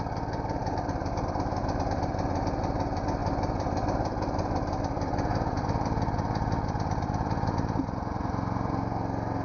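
Brand-new Harbor Freight Predator 212 single-cylinder four-stroke engine running smoothly on its very first start, choke on and throttle about a third open. Its tone and level settle slightly lower about eight seconds in.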